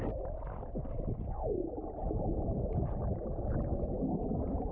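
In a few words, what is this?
underwater water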